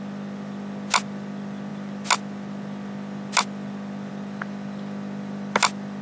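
Computer mouse button clicking four times, about a second apart, with a faint tick between the third and fourth and a quick double click near the end, over a faint low hum.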